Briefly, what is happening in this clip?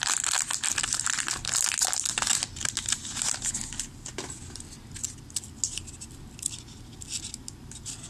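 Wrapper of a 2003 Bowman Football trading card pack being torn open and crinkled.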